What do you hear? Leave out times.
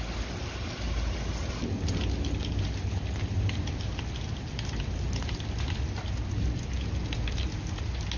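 Steady patter of water drops falling on wet, hail-covered ground, with scattered sharp ticks and a low rumble underneath.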